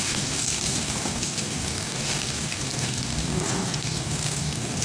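Coated stingray pieces deep-frying in hot oil in a pan: a steady sizzle with fine crackling.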